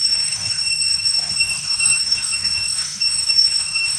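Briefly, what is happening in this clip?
Steady high-pitched insect drone, several shrill tones held without a break, with faint scattered rustles beneath.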